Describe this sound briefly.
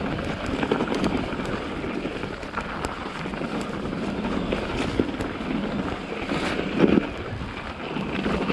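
Mountain bike being ridden fast over a snowy, rooty forest trail: a steady rush of tyre noise and wind on the camera microphone, with several sharp knocks and rattles from the bike over bumps.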